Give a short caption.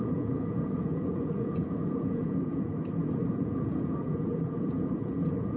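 Airliner cabin noise in cruise flight: a steady, dense rumble of engines and airflow, with a faint steady whine above it and a few faint clicks.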